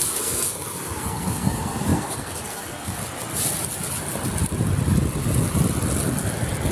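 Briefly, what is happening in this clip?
Wind buffeting the microphone.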